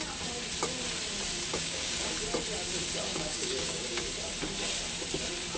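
Broccoli, carrot and garlic sizzling in oil in two woks while being stir-fried, with a spatula clicking and scraping against the pan now and then.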